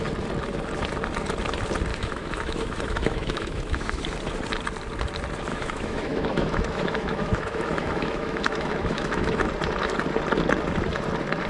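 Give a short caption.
Steady rushing wind and road noise of a moving bike ride, with a steady hum and frequent small rattles and clicks.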